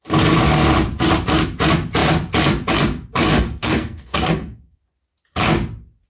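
Cordless drill driving a screw into a wooden board: one run of about a second, then a string of about ten short bursts at roughly three a second, and one last short burst near the end.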